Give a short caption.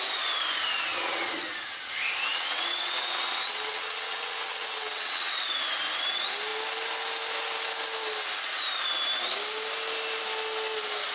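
Corded electric drill driving 2-inch Torx screws into mahogany.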